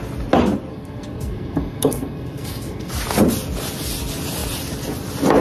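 A glass oil bottle handled on a countertop: four sharp knocks and clinks, the first and last loudest, as it is set down, wiped with a paper towel and its metal pour spout pressed in, with light rustling in between.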